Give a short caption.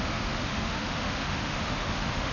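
Waterfall rushing steadily: a constant, unbroken noise of falling water.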